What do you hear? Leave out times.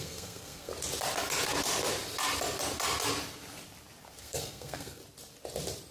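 Yorkshire terrier puppy's claws clicking and scrabbling on a hard floor as it scrambles about, in two rapid flurries.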